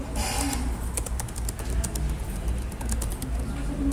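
Typing on a computer keyboard: a quick run of keystroke clicks from about a second in, with a short hiss just before the typing starts, over a low steady hum.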